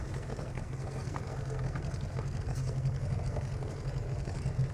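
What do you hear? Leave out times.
Outboard motor of a small open boat running steadily under way.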